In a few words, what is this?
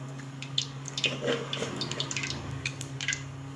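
frying oil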